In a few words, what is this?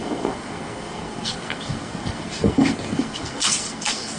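kitten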